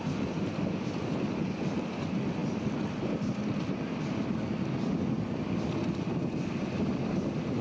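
A small river ferry under way: wind buffeting the microphone over the steady drone of the boat's motor and the wash of choppy water.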